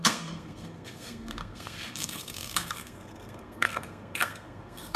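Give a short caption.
Hand-handling clicks and knocks of a chrome motorcycle indicator and its fittings as it is fitted.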